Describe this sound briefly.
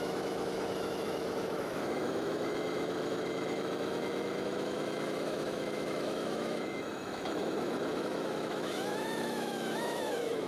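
Radio-controlled model trucks and construction machines running, the motor sound rising and falling in pitch again and again as they speed up and slow down.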